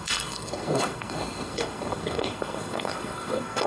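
Close-miked eating: soft biting and chewing of food, with a few short crunchy clicks. Near the end comes a louder rustle as a plastic packet is handled.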